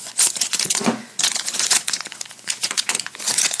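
Crinkly blind-package wrapping being handled, with irregular crackles and rustles, the sharpest about a second in.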